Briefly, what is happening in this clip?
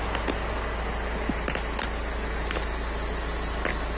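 Stiletto heels of patent leather platform boots clicking on asphalt: a handful of sharp, unevenly spaced heel strikes in slow steps, over a steady background hiss.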